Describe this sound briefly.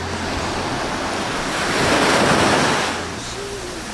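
Surf breaking and washing up onto a sandy beach.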